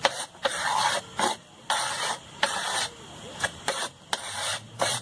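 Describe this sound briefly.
A trowel scraping and shaping a mound of packed earth that serves as the mould for a cement pot.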